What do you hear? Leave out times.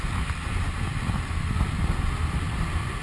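BMW K1300S inline-four motorcycle engine running under way, its low note mixed with steady wind noise on the camera microphone.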